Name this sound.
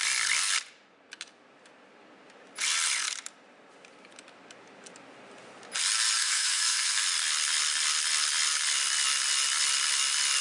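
electric ratchet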